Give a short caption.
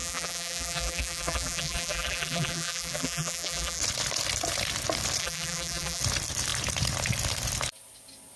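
Eggs and sausage slices sizzling in hot oil in a pan over a wood fire, with frequent sharp pops.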